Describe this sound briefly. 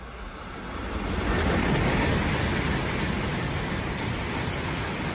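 N700-series Tokaido Shinkansen train passing through the station at speed without stopping.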